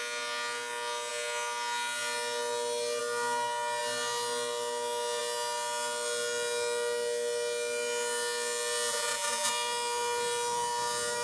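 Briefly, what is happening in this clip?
ACA Hurricane 130 MKII outdoor warning siren sounding a steady tone on test, its horn rotating so the loudness swells gently.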